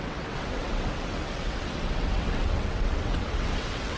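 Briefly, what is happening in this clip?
Steady rush of wind and distant surf on an open sea cliff.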